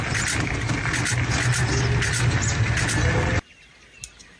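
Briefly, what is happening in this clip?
African elephants feeding in grass.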